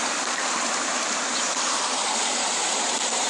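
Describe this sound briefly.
Steady rushing of running floodwater, with a few faint sharp clicks scattered through it.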